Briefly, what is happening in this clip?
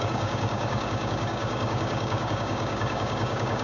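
Sewing machine stitching a straight hem.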